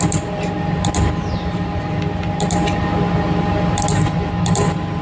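Computer mouse button clicking five times at irregular spacing, each click a quick press-and-release pair of sharp snaps, over a faint steady hum.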